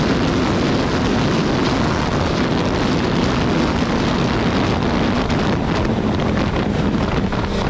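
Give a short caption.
Sportbike engine running at highway cruising speed, heard from the rider's seat under heavy wind rush on the microphone.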